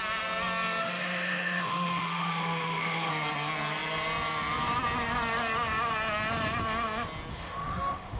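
Radio-controlled gas hydroplane boat's small two-stroke petrol engine running at speed across the water: a high engine whine that wavers up and down in pitch as the boat runs and turns, easing off a little about seven seconds in.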